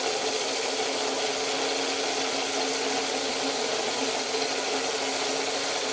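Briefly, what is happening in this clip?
Handheld electric drill running steadily with a hole-saw core bit grinding into a granite slab: a steady motor whine over gritty stone-scraping noise.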